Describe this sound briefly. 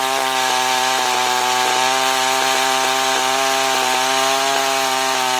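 Zid Taiga 214 two-stroke chainsaw revving.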